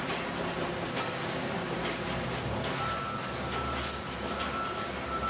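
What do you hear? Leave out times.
Recycling-plant conveyor belt and sorting machinery running, with mixed recyclables clattering and rattling over a steady low hum.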